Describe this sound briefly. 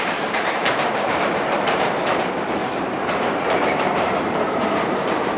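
New York City subway train running on the rails.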